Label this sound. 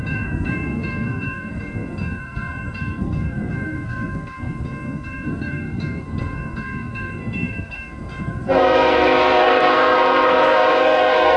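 train horn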